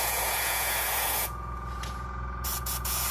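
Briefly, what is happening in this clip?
Airbrush spraying paint in long bursts of hissing air.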